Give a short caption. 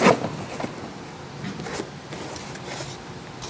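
White foam packing insert scraping and rubbing as it is pulled out of a laser engraver's bed.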